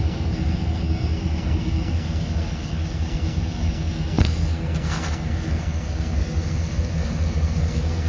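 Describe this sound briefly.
2015 Chevrolet Silverado 2500HD's 6.0-litre gasoline V8 idling steadily, a low rumble.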